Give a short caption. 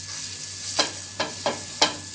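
Butter sizzling steadily on a hot tava as a chapati roll is toasted in it.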